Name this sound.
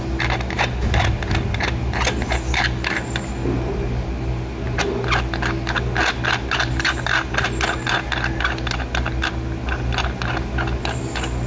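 suppressor tube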